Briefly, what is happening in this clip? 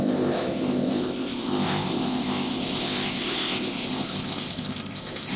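Racing car engine running at low speed close by.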